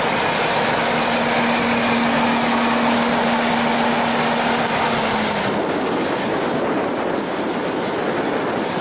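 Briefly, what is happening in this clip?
Diesel tractor engines running close by: a loud, steady mechanical noise.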